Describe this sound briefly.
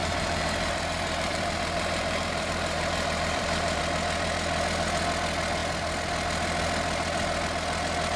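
Continental LDT-465-1D turbocharged multifuel engine of an M35A2 2.5-ton military truck idling steadily.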